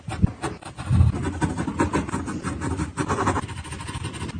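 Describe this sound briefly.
Pencil scratching on drawing paper in quick, irregular sketching strokes.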